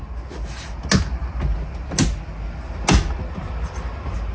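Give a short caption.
A Honda Civic's plastic under-dash cover at the steering column is being pushed and snapped into place.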